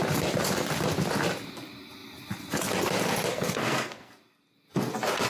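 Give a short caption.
Plastic Nerf blaster being pulled off and snapped back onto magnetic holster mounts on a nylon chest rig: rapid clacks, knocks and fabric rustling.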